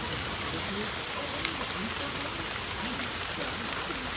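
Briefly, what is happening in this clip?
Steady rain falling.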